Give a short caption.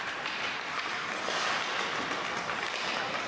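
Ice hockey skates scraping and cutting on the ice, with sticks and puck clacking in a scramble around the goal.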